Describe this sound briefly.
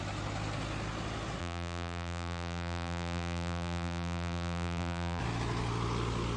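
Diesel engines running.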